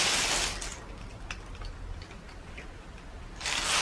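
Trigger spray bottle squirting degreaser: a short hissing spray at the start and another near the end, with faint ticks in between.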